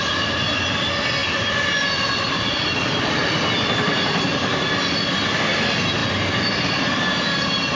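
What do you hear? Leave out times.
Double-stack intermodal freight train's well cars rolling past with a steady rumble of steel wheels on rail, and a high-pitched wheel squeal of several steady tones over it.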